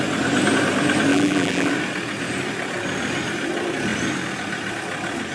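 A motor running, its pitch rising and falling slightly, slowly fading out.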